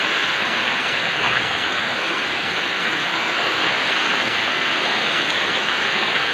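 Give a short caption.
Heavy rain falling in a steady downpour, a dense, even hiss of water.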